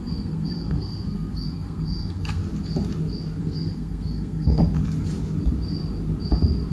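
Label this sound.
cooktop beeper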